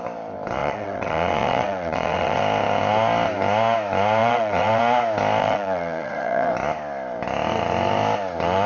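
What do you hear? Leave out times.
A chainsaw engine running off-camera, revving up and falling back over and over, easing to a lower, quieter run a couple of times.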